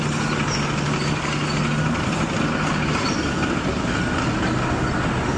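Excavator engine running steadily, a constant rumble with a low hum.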